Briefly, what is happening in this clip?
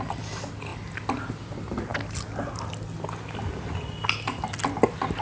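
Close-miked eating by hand: chewing, lip smacks and fingers working soft buckwheat dhido in a metal plate, heard as many small scattered clicks and smacks over a low steady hum.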